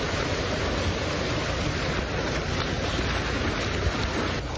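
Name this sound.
floodwater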